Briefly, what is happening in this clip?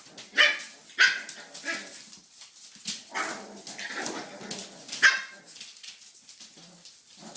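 Puppies playing together, yapping and barking in irregular bursts.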